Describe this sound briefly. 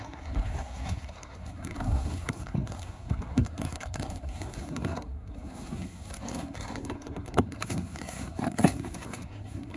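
Hands forcing a stirrup leather through a western saddle's fender and skirt: leather rubbing and scraping, with scattered small knocks and clicks over a low rumble.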